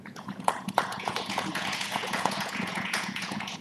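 A small audience clapping, starting with a few scattered claps about half a second in, building to steady applause and stopping near the end.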